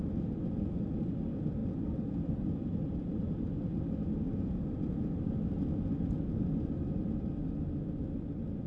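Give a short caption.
Airbus A321's CFM56 jet engines running steadily at full takeoff thrust, heard inside the cabin over the wing, along with the rumble of the takeoff roll down the runway.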